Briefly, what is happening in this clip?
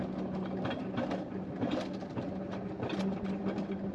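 Wiegand Alpine Coaster sled running down its steel tube rails.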